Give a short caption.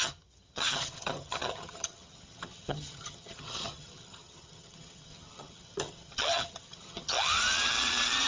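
Cordless drill driving 2½-inch screws into 2x4 framing.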